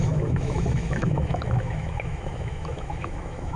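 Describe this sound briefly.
Underwater scuba breathing.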